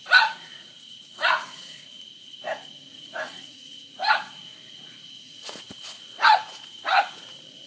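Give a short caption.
Small terrier barking at a cornered opossum.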